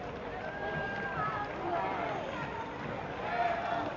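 Several people's voices talking and calling out at once over a steady background hubbub, none of it clear as single speech.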